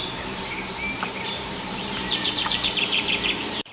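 Small birds chirping in short repeated calls, with a rapid trill about two seconds in, over a steady low hum. Near the end the sound cuts off abruptly to a much quieter background.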